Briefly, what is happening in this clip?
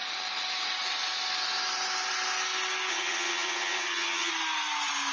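CNC router spindle running with a steady high whine while a small end mill cuts into plywood.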